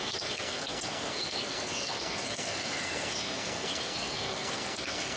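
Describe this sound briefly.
Steady rain falling, with many small songbirds chirping and singing throughout.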